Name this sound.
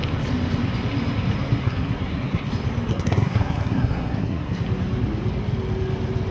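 car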